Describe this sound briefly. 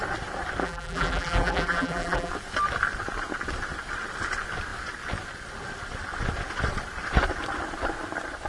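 Dirt bike engine running at low revs on a rough downhill trail, with irregular knocks and clatters from the bike jolting over bumps and rocks, a few of them sharp.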